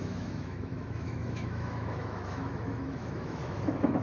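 Steady low background rumble, like distant traffic, with a short voice about four seconds in.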